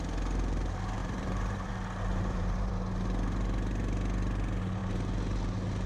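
Tractor engine running steadily under load while pulling an old hay mower through tall grass; the engine note shifts about a second in.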